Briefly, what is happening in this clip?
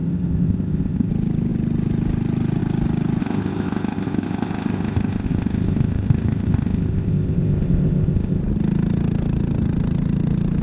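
Briggs & Stratton LO206 four-stroke single-cylinder kart engine running hard at racing speed, heard onboard.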